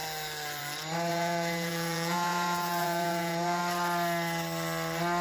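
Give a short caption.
Small electric motor spinning an abrasive disc with a steady whine, the PVC blades of a fan impeller held against the disc and ground with a rasping rub.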